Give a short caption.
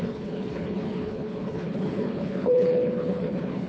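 Steady engine and cabin hum inside an Airbus A320neo taxiing.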